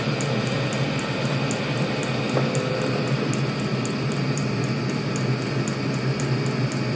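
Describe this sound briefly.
Chinese diesel air heater running after start-up.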